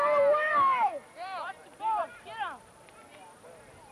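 Several high-pitched voices yelling at once for about a second, then three short single shouts.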